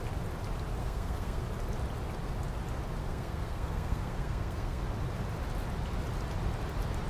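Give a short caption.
Steady rain falling: an even hiss with a deep low rumble underneath and scattered single drops ticking.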